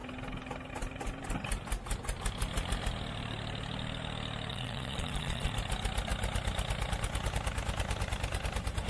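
Tractor engine chugging steadily in an even rhythm, growing louder and more regular about five seconds in.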